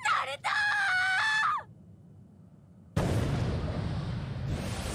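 An anime character's voice crying out in a strained, drawn-out groan. After a short pause it gives way to a sudden rushing noise that sets in abruptly and slowly fades.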